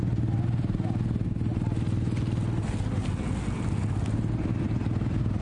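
Motor scooter engines running close by in slow traffic on a flooded street, a steady low engine hum, with a few brief sharp noises in the middle.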